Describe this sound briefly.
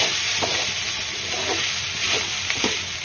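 Basmati fried rice with vegetables sizzling in a hot metal kadai while a flat metal spatula stirs and tosses it, scraping and clacking against the pan in quick strokes.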